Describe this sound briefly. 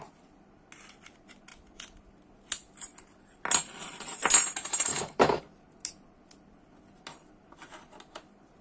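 Metal parts of a small direct-drive fishing reel clicking and clinking as they are handled and fitted together.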